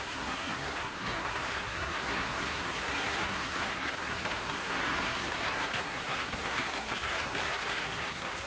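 Steady wind rush on the microphone of a Yamaha R15 V3 motorcycle at speed, as it accelerates to about 90 km/h, with low road rumble beneath. The rush grows louder about a second in and eases slightly near the end as the bike slows.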